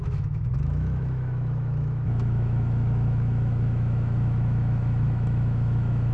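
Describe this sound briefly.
Honda EU3000is inverter generator starting: the engine catches right away.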